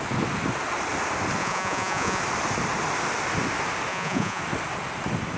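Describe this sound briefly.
Sea waves washing against shoreline rocks, a steady surging wash.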